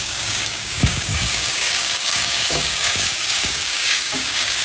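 Minced pork and beef, freshly added to fried onions, sizzling in a frying pan while a wooden spatula stirs and breaks it up. The spatula knocks against the pan now and then, most sharply about a second in.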